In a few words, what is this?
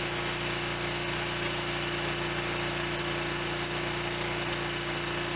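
trencher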